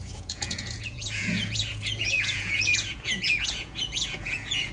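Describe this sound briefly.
Birds chirping and calling throughout, with crows among them, over small clicks of a knife cutting through raw turnip held in the hand.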